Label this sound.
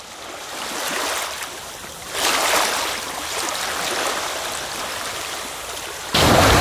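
wind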